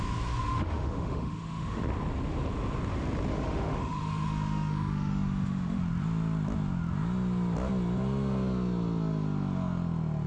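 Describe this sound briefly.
Yamaha WR250's single-cylinder four-stroke engine being ridden, its pitch climbing and falling again and again as the throttle opens and closes.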